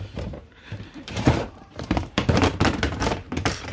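Repeated knocks and clatter of a plastic storage box being handled and opened, with its handle and contents bumping.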